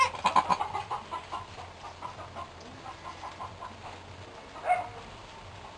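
A newborn goat kid gives one short, high bleat right at the start. A quick run of short, soft calls follows over the next second or so, and there is one brief call about four and a half seconds in.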